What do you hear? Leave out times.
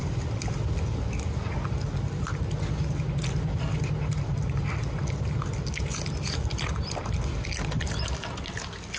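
A small dog chewing and crunching pieces of broccoli and carrot from a plastic bowl, with many small crisp bites over a low steady hum.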